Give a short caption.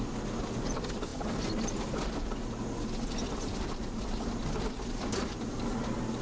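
Toyota Land Cruiser 80-series engine running and tyre and road noise heard from inside the cabin while driving a rough dirt road, the engine note stepping up and down as the speed changes. Short knocks and rattles from the body and cabin fittings come through now and then as the truck goes over bumps.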